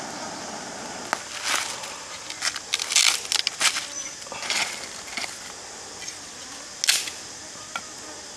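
Small charcoal-and-wood fire being tended by hand: a few sharp crackles and clicks, a cluster of them about three seconds in and a loud single one about seven seconds in. Under them runs a faint, steady, high insect drone.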